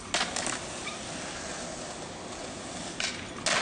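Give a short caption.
A steady background hiss.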